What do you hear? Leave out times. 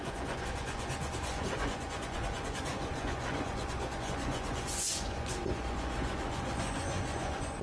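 Graphite pencil shading on drawing paper: a steady soft scratching of quick strokes.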